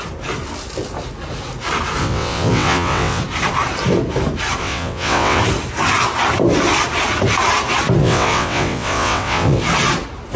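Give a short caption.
Wallpaper being worked by hand against a wall: a long run of uneven rubbing and sweeping strokes over the pasted paper, with a few soft knocks, as a strip with too much paste under it is pulled back and smoothed down again.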